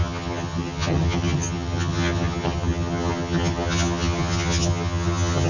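Truck driving slowly over a rough dirt road, heard from inside the cab: a steady low engine and tyre rumble with scattered small rattles and clicks and a couple of dull bumps.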